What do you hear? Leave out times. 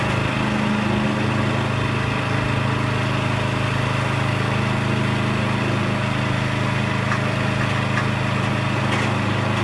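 Small gasoline engine mounted on a portable truck scale's gooseneck, running steadily.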